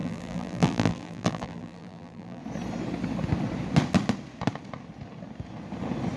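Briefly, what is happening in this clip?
Aerial fireworks shells bursting in quick succession.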